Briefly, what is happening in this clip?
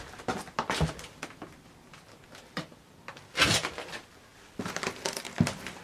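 Irregular footsteps crunching and crackling over a debris-strewn floor.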